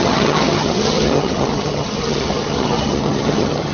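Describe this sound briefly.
Wind buffeting the microphone and water rushing past an electric hydrofoil board (eFoil) as it glides over calm sea, with a faint steady hum from the board's electric motor.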